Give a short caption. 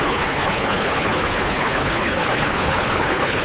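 Propeller blast and rushing air over a camera mounted on the nose of an electric RC warbird, the E-Flite F4U Corsair.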